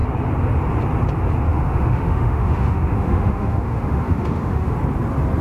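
Panavia Tornado's twin RB199 turbofans at full afterburner on takeoff and climb-out: steady, loud jet noise with a heavy low rumble.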